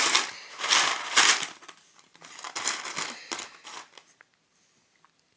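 Plastic bingo chips rattling and clattering as a hand swirls them around in a cardboard box tray, in two spells, the second softer, before one chip is picked out.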